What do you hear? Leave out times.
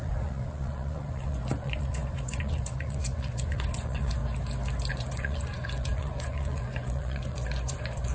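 A cat eating wet food from a plate.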